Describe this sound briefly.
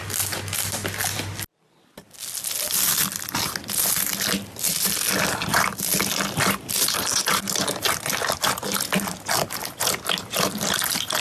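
Hands squeezing and kneading slime, making dense, rapid crackling pops and squelches.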